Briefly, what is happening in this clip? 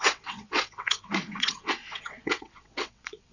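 Close-miked chewing of Doritos tortilla chips loaded with nacho toppings.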